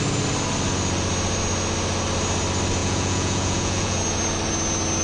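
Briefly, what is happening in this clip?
John Deere 8.1-litre six-cylinder marine diesel running under load on an engine dyno, its speed easing down from about 2000 to about 1500 rpm. A thin high turbocharger whine falls steadily in pitch as the engine slows.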